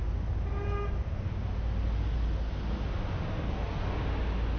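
City street traffic: a steady rush of passing vehicles, with a short single car-horn toot about a second in.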